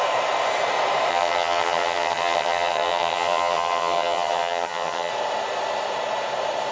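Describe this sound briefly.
CHI Touch 2 touch-screen hair dryer running on its maximum setting.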